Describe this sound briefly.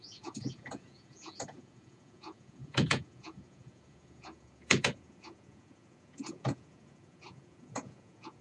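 Irregular computer mouse clicks and keyboard taps, a few of them sharper and louder than the rest, with clusters of faint, high bird chirps in between.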